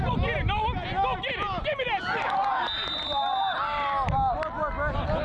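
Several indistinct voices talking and calling out at once, overlapping throughout.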